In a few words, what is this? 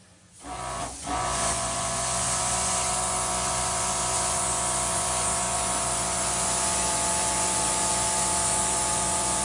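air gun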